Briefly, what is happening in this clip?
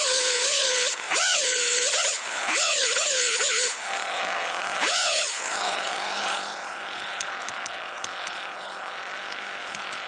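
Two-stroke chainsaw cutting through a tree trunk at full throttle, its pitch sagging and recovering under load. It drops briefly toward idle several times.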